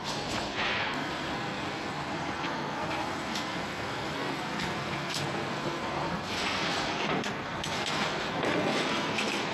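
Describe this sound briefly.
Ratchet straps on a flatbed trailer load being worked by hand: irregular clicks, clanks and knocks from the metal ratchet buckles and loose webbing.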